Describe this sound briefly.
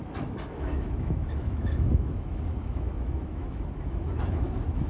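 Freight train's hopper wagons rolling past: a steady low rumble of steel wheels on the rails, with a few short, sharper clicks from the running gear.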